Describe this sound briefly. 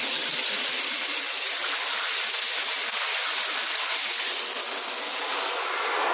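Handheld shower head spraying a steady stream of water onto a wet cat and into a bathtub.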